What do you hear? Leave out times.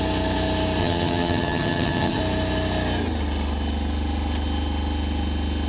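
Massey Ferguson 1020 compact tractor's diesel engine running close by while it works a rear-mounted snowblower.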